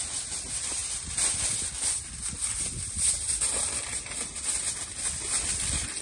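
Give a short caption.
Aluminium foil crinkling and rustling as it is handled and pressed flat over a metal baking tray, a dense run of small irregular crackles and a bright hiss.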